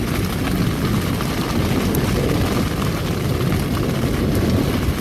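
Storm heard from inside a tent: wind and rain against the tent make a steady low rumbling rush.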